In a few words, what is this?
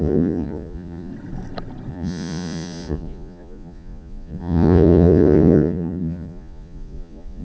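scuba regulator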